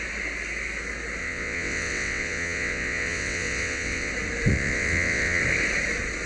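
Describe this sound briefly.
Fire hose nozzle spraying water, a steady rushing hiss.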